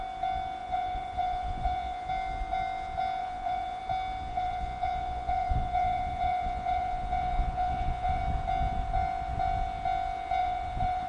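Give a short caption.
Level-crossing warning bell ringing in an even, rapid repeating pattern, while a JR Freight electric locomotive hauling container wagons approaches.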